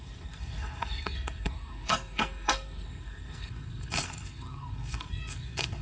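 Machete chopping into a tree root: three sharp strikes in quick succession about two seconds in, then a softer one a second and a half later.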